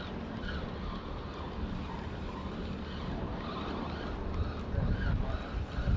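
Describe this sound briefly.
Wind buffeting the microphone over a steady low rumble, with a faint repeating whirr as a spinning reel is wound to bring in a hooked bass.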